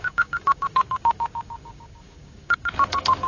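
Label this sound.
dialing tones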